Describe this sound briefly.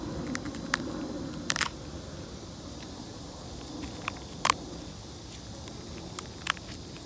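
Wild oyster mushrooms being pulled and torn off a log by a gloved hand: scattered small snaps and crackles over a low, steady outdoor background.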